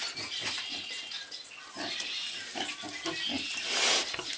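Pigs grunting: a run of short, low grunts, then a louder, harsher burst near the end.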